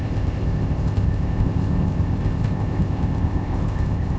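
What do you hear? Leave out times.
Interior running noise of a Virgin Trains Class 390 Pendolino electric train at speed, heard inside the carriage: a steady low rumble of wheels on rail with scattered light clicks.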